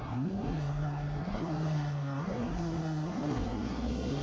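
Car engine heard from inside the cabin, held at high revs and kicked up sharply about once a second, typical of clutch kicks while drifting.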